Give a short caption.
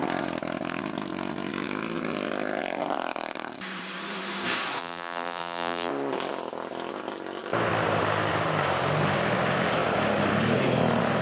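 Mitsubishi Lancer Evolution rally cars driven hard past the camera on a tarmac stage. The engine pitch climbs and drops again and again as they rev through the gears and slow for corners.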